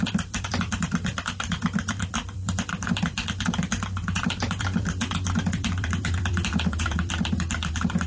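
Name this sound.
mechanical keyboard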